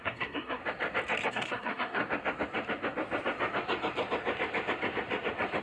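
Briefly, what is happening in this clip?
LNER B1 4-6-0 No 61264, a two-cylinder steam locomotive, working towards the listener with a fast, even beat of exhaust chuffs.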